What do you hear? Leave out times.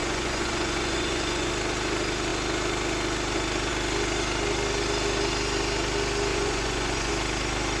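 Woodland Mills portable bandsaw mill running at full speed, its gasoline engine driving the band blade through a cedar log in a steady cut.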